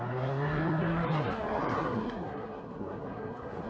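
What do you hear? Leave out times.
Porsche Panamera accelerating past close by.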